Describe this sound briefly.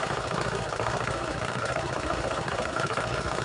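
12 hp diesel engine running steadily under its own power, belt-driving a 3 kW alternator.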